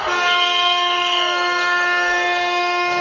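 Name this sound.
arena horn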